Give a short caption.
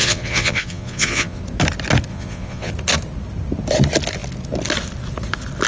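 Thin plastic nursery pots and a plastic seedling tray crinkling and crackling as they are squeezed, flexed and tapped to empty old soil out, with a few sharp knocks.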